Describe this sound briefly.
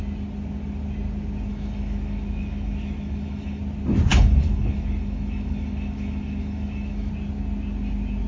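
Steady hum with a constant low tone inside the passenger cabin of a KTM ETS electric train.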